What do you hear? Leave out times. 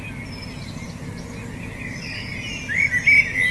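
Dawn chorus.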